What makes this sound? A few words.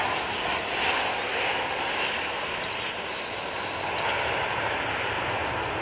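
jet engine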